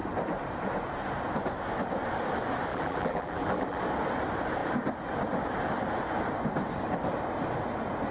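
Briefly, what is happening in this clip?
Hiroshima Electric Railway 3700 series resistor-controlled tram running along the line, heard from inside the car: a steady rumble of wheels on rail, with the traction motors hardly audible.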